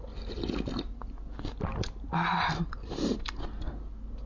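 Slurping spicy noodle broth straight from the rim of a bowl, in several short noisy sips and swallows, the loudest about halfway through.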